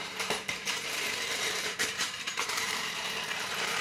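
Steel floor jack being pulled across an asphalt driveway, its wheels rolling and rattling, with sharp clanks about half a second and two seconds in, over a steady low hum.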